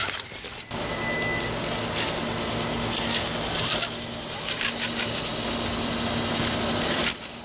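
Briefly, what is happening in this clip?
Electric motor and gear drive of an Axial-based RC rock crawler whining as it creeps over rocks, with tyres and chassis clicking and scraping on stone.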